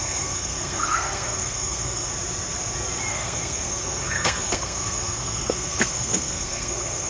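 Steady high-pitched chorus of insects trilling without a break, with a few sharp short clicks about four and a half to six seconds in.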